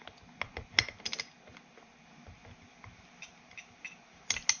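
Socket wrench clicking against a turbo's left-hand-thread compressor wheel nut as it is turned, with metallic clinks. The clicks are scattered in small clusters, about a second in and again near the end.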